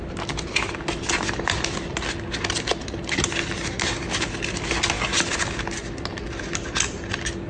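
Paper banknotes rustling and a clear plastic binder pocket crinkling as a stack of bills is handled and slid into it, with many small scattered clicks, over a faint steady hum.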